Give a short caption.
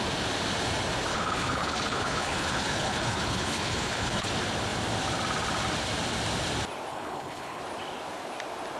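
Outdoor ambience: a steady hiss with a few sharp clicks.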